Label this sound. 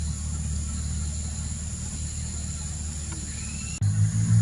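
engine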